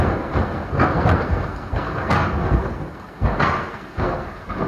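A large audience rising from its seats at once: many folding auditorium seats knocking up, with shuffling and rustling of clothing. The clatter thins out near the end.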